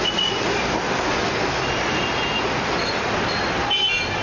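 Two-section street tram rolling past close by, amid steady city traffic noise, with a few brief high-pitched tones, the most of them near the end.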